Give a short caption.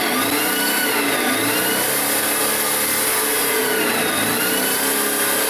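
Total TG105136 550 W corded impact drill boring a 30 mm Forstner bit into a softwood (jati Belanda) board.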